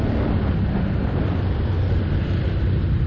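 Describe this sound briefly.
Can-Am Outlander ATV engine running under way, heard from an onboard camera with wind noise on the microphone. Its pitch rises and falls a few times with the throttle.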